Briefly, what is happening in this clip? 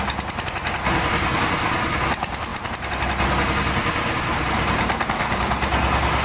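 Engine of a one-bag concrete mixer running steadily with an even chugging beat.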